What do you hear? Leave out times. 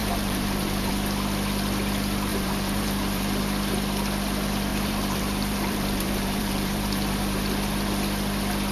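Aquarium equipment running: a steady rush of moving water with a constant low hum, unchanging throughout.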